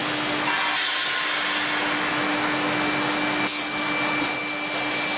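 Hot forging press line running: a loud, steady hiss with a constant hum, with light knocks about a half and three and a half seconds in.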